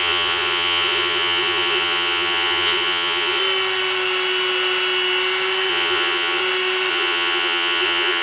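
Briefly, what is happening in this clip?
Handheld high-speed rotary tool fitted with a polishing wheel, running with a steady high whine while it polishes a hammered metal spoon-lure blank.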